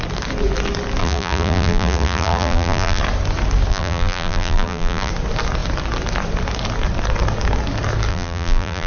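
Rain pattering on a city street, a dense, irregular crackle of drops over a low rumble.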